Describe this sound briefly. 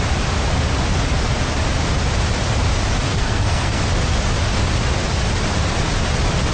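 Wind through quaking aspen leaves: a steady, even rustling hiss with a low rumble underneath.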